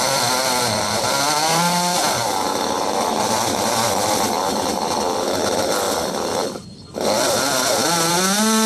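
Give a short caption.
Two-stroke chainsaw running loud, revving up and easing off over and over while cutting wood, its engine pitch rising and falling with each cut.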